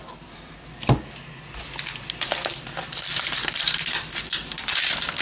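Foil trading-card booster pack being crinkled and torn open, with a light knock about half a second in; the crinkling builds from about one and a half seconds in and grows loud over the second half.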